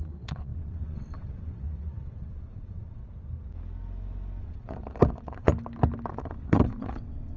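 A car's tyre rolling slowly over small painted clay pots, which crack and shatter in a quick run of sharp snaps from about four and a half seconds in, the loudest near the middle of the run, over the low rumble of the car. A single sharp crack comes a little under half a second in.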